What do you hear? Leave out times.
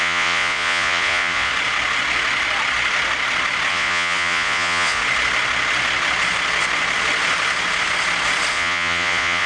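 A heavy engine idling steadily under a continuous rushing hiss of wildfire burning through brush and trees.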